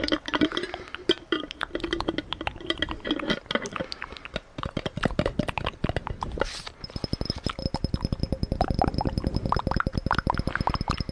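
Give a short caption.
Close-miked ASMR mouth sounds.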